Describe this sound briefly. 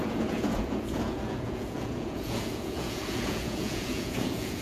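Steady rumbling background din of a large, busy shop.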